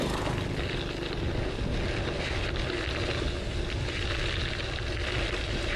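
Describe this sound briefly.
Wind buffeting the microphone of a camera on a moving gravel bike, with the steady rumble of the tyres rolling on the trail.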